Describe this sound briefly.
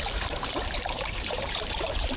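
Topwater musky lure gurgling and splashing across the lake surface as it is reeled in.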